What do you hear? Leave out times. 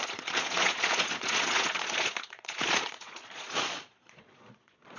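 Clear plastic bags of Lego pieces crinkling as they are handled.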